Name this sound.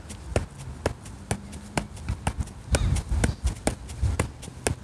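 soccer ball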